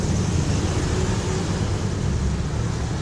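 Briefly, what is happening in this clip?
Vehicle engine and road noise: a steady low rumble whose pitch shifts now and then.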